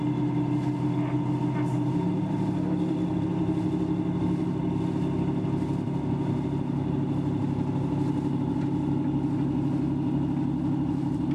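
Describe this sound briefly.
Work boat's engine running steadily while the vessel manoeuvres, its pitch stepping down and up a few times as the throttle is changed.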